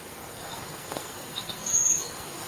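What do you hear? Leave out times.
Juvenile Eurasian pygmy owl giving high, thin begging calls to its parents: short whistled notes that rise and fall in pitch, singly or in quick pairs, repeated at irregular intervals over a steady faint hiss.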